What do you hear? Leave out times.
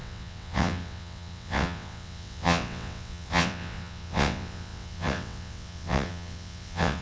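Steam locomotive's exhaust chuffing as it works up a grade hauling a heavy train.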